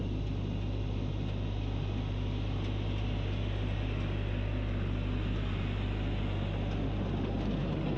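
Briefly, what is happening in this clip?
John Deere tractor's diesel engine running steadily while pulling a small square hay baler.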